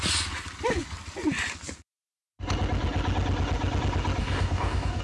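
Motorcycle engine running steadily with a low, even beat. The sound drops out completely for about half a second, about two seconds in, then comes back louder.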